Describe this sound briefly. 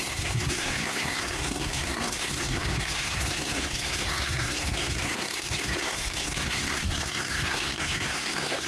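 A stream of water pouring steadily into a plastic bucket while clothes are sloshed and wrung in it by hand, with small splashes throughout.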